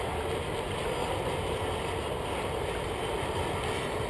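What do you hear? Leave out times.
Steady wash of river water lapping and gurgling against a kayak's plastic hull as it moves through light chop.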